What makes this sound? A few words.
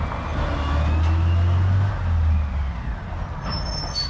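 garbage truck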